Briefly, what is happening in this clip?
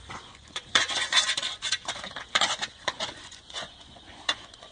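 A French bulldog chewing and dragging a bristle broom across paving stones: irregular clicking, scraping and rattling as the bristles are bitten and the wooden handle knocks and scrapes on the stones.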